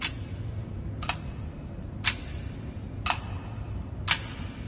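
Clock ticking, one sharp tick a second, five ticks in all, counting down a two-minute time limit.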